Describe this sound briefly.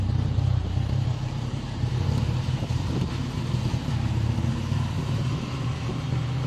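Motorcycle engine running steadily while being ridden, heard from on board the bike.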